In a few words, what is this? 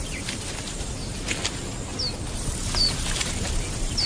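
bird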